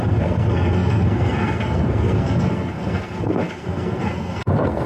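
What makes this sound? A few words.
ferry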